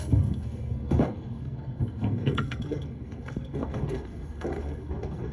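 Footsteps of someone walking along a hallway carrying a loaded breakfast tray, a soft knock roughly every second.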